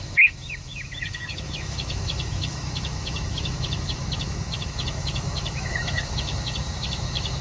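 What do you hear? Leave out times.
Birds chirping and calling.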